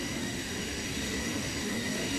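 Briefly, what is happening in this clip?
Freight train of open-top hopper cars rolling past, its wheels rumbling on the rails.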